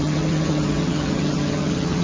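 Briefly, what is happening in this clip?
Steady electrical mains hum with a faint hiss underneath, unchanging throughout.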